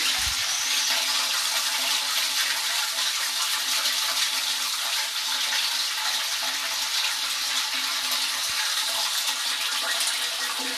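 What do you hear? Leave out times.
Royal Venton New Coronet low-level cistern flushing into an Armitage Shanks Magnia pan.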